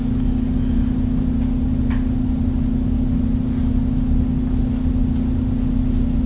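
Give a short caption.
Steady low background hum, one held tone over a low rumble.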